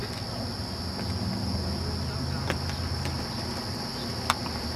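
Steady high-pitched chorus of crickets over a low rumble, with two sharp clicks, one a little under three seconds in and one near the end.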